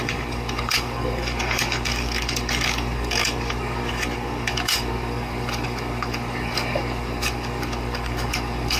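Small plastic and metal clicks and taps as the spring and piston assembly of a spring-type airsoft M1911 is handled and fitted together, with a few sharper clicks, the loudest about halfway through.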